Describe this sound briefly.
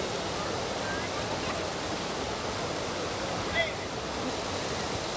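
River water rushing steadily over a rocky ledge in the creek bed, a continuous hiss.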